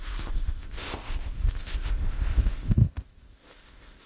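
Footsteps and rustling through grass with bumps of handling, the loudest thumps about three seconds in, then quieter. A steady high insect drone runs underneath.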